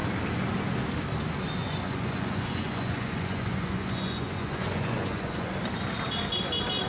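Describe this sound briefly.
Steady street traffic noise, a low rumble of passing vehicles.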